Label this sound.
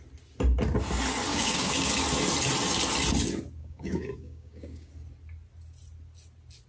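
tap, razor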